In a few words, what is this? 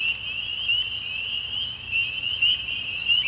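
animal chorus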